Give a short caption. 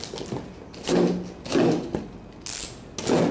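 Packing tape being peeled and torn off a cardboard box, heard as a long run of short, irregular ripping and crackling strokes, with the cardboard lid rustling as it is pried open.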